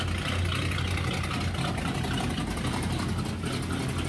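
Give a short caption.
1970 Chevrolet Nova's V8 running just after start-up.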